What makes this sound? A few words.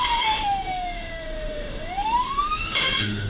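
siren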